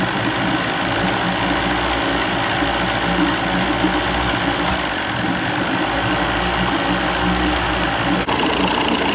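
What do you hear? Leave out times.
1990s 30 hp Evinrude two-stroke outboard idling cold and missing a bit.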